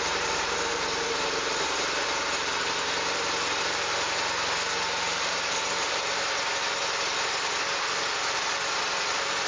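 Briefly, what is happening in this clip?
A 2010 BMW R 1200 RT's boxer twin engine idling steadily, freshly started.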